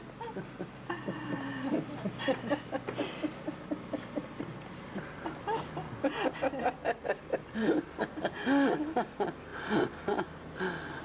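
Indistinct conversation, voices talking on and off with some laughter.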